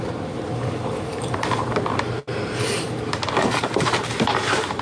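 Soft clicks and rustling of hands handling things close to the microphone, busier in the second half, over a low steady room hum, with a brief dropout a little before halfway.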